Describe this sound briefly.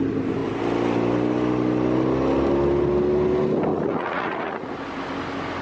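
Outboard motor on a small boat revving up.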